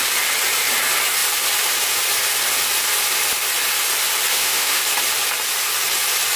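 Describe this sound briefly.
Pork neck slices, mushrooms and onion sizzling on a hot grill pan: a loud, steady frying hiss.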